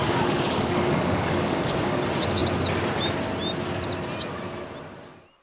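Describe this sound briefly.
Birds chirping over a steady outdoor background noise.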